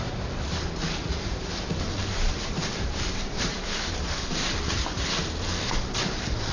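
Rolling pin worked back and forth over a sheet of pastry dough on a floured stainless-steel worktable, making a run of short irregular scraping strokes over a steady low hum.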